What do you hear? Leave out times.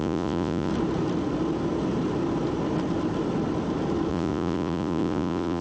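Boeing 737-800's CFM56-7B turbofan engines at takeoff thrust during the takeoff roll, heard from inside the passenger cabin: a loud, steady engine noise with a faint steady tone in it.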